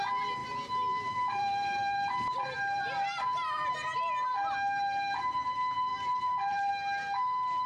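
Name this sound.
siren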